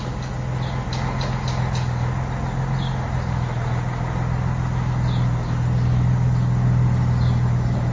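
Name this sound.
truck engine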